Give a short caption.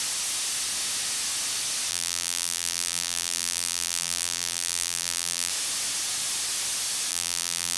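Steam hissing steadily from a standing Metropolitan Railway steam tank locomotive, escaping low at its front. The hiss is loud and unchanging.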